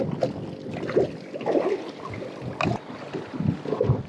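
Water lapping and slapping against the hull of a small fishing boat on open sea, with wind on the microphone and a few scattered clicks and knocks.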